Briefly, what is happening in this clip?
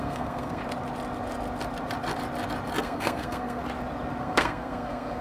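A steady mechanical hum, with a few sharp clicks and light knocks now and then.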